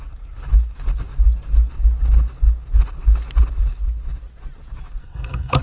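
Quick footsteps jolting a head-mounted camera: a dull thump about three times a second that eases off about four seconds in, with brush rustling against clothing and gear near the end.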